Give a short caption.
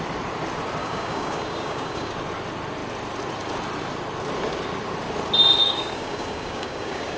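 Scooter riding along a town road: steady engine, tyre and wind noise with passing traffic. A short high-pitched tone.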